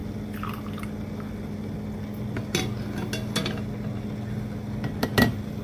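A few light clinks and taps of kitchenware, glass canning jars and a stainless pot, with the loudest pair about five seconds in, over a steady low hum.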